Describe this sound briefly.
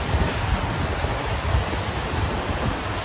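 Wind blowing across the microphone: an even hiss with a shifting low rumble underneath.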